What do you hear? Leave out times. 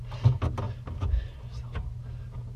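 Scattered knocks and clicks.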